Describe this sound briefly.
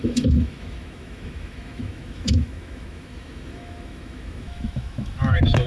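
Sharp plastic clicks and knocks from the dashboard center-channel speaker and its trim being handled and lifted out: three single knocks spread out, the first the loudest.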